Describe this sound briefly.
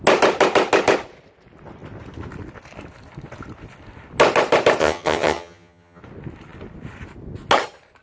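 Shot timer start beep.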